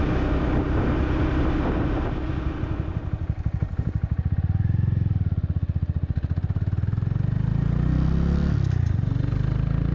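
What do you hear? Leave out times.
Honda Grom 125's single-cylinder engine running, recorded close up at the exhaust.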